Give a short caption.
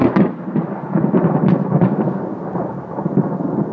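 Thunder.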